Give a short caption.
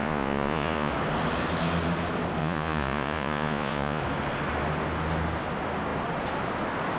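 Heavy rain falling in a steady hiss.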